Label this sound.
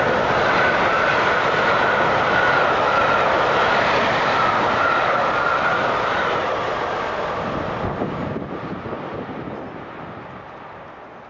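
train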